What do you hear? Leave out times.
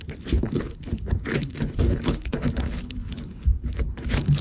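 Plastic packing tape and wrapping on a parcel crinkling and tearing as a blade cuts and saws into it, in irregular bursts of scraping and rustling.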